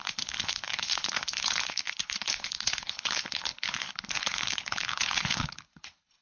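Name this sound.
packaging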